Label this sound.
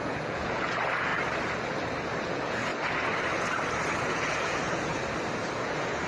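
ocean waves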